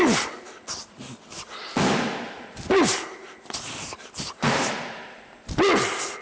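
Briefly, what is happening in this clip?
A strongman throwing sandbags over a high bar one after another, three or four throws: a short grunt falling in pitch with each heave, and a heavy thud as each bag lands on the concrete floor.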